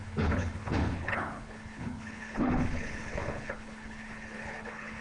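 A series of heavy bangs and knocks, the loudest about two and a half seconds in, over a low rumble.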